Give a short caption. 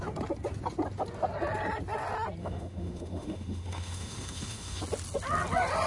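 Chickens clucking.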